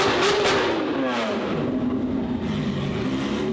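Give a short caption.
High-performance car engine being revved: held at high revs.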